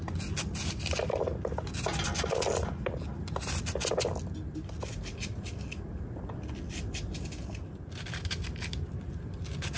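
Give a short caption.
A knife slicing and dicing a raw onion held in the hand, a string of short crisp cuts, with the chopped pieces dropping into an aluminium pot.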